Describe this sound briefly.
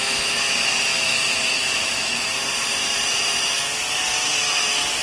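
Angle grinder running steadily with its disc on a steel knife blade, grinding off rust; a faint, continuous whine whose pitch wavers slightly as the disc is pressed into the metal.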